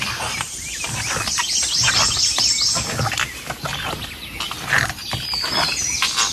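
Footsteps on the wooden planks of a footbridge, soft irregular thuds. A songbird sings a quick run of high repeated notes about one and a half seconds in.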